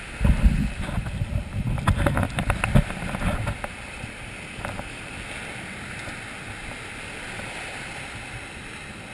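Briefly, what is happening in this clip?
Surf washing over the shore, a steady hiss of breaking waves.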